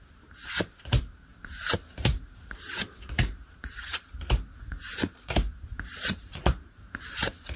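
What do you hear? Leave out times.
Pokémon trading cards sliding and flicking against one another as they are moved through the stack of an opened booster pack. It is a run of faint, sharp swishes.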